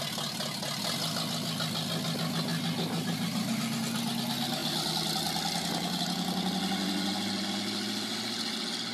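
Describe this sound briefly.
Engine of a hot-rodded 1949 Chevrolet pickup running loudly as the truck drives past.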